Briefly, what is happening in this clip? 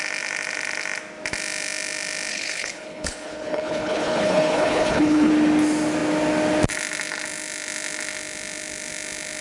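AC TIG welding arc on aluminium from a Parweld XTM211Di inverter welder set to 50 Hz AC frequency, buzzing steadily as a bead is run.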